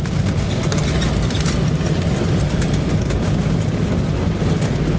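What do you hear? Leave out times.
Cabin noise of an Embraer 190's CF34 turbofans on final approach: a steady roar with a held whine.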